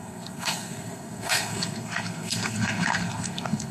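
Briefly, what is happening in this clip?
Computer keyboard keystrokes: soft, scattered single clicks.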